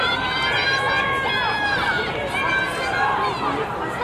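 Several spectators shouting encouragement to the runners at once: loud, overlapping high-pitched calls, some of them held long.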